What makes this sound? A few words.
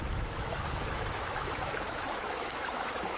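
water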